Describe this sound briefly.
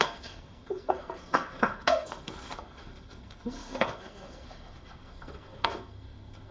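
Yellow-naped amazon parrot chewing and pulling at the rim of a paper gift bag with its beak.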